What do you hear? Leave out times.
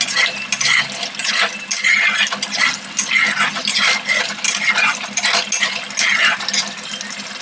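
Chicken curry bubbling and spitting in a wok.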